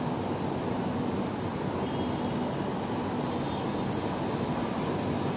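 Steady low rumble of distant city traffic at night, an even wash of noise with no single vehicle standing out.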